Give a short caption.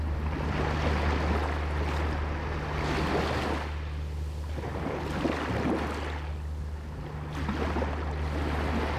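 Small sea waves breaking and washing up a sandy beach.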